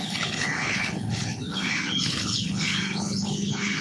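Birds chirping and calling, a steady run of short rising and falling calls.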